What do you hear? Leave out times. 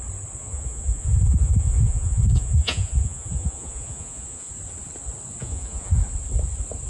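Steady high-pitched drone of crickets.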